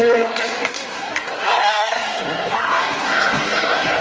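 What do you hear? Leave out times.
Spectators at an ice hockey game shouting and calling.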